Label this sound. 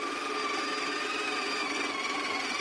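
coffee grinder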